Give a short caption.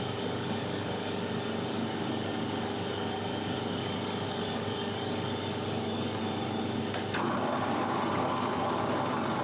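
Steady mechanical hum of a machine shop.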